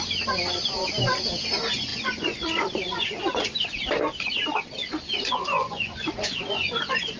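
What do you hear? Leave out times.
A flock of Indonesian native kampung chickens clucking continuously as they feed, with a few sharp knocks scattered through.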